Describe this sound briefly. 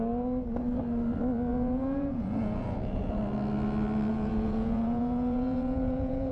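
2019 Yamaha R6 inline-four engine through an Austin Racing exhaust, heard from the rider's seat under way.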